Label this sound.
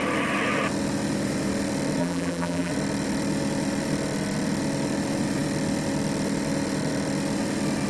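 car radio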